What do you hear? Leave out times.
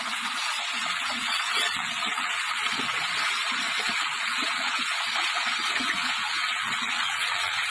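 Water running and pouring steadily in an even rush, with a few faint brief high calls over it.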